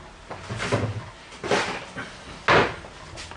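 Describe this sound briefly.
A handful of separate knocks and thumps of kitchen handling.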